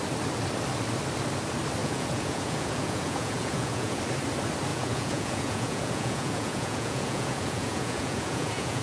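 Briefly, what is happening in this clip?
Mountain stream rushing and splashing over boulders in small cascades: a steady, even rush of water.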